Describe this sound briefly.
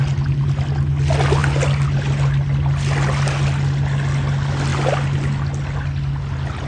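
A low, steady motor drone.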